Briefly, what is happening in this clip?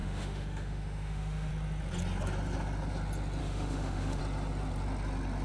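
Heavy diesel engine of earthmoving machinery running steadily, its note rising and falling slowly at times as it works.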